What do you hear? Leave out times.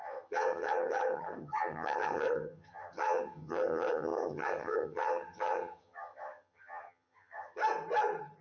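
Dogs barking in a shelter kennel, in quick runs of several loud barks separated by short pauses.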